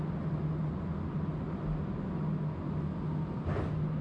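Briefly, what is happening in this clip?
Steady low hum and rumble inside a Montreal Metro Azur (MPM-10) subway car.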